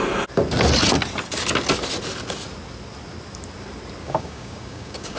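A sheet of lined notebook paper rustling and crackling as it is handled close to the microphone, for about two seconds, then faint room tone with a single small tick.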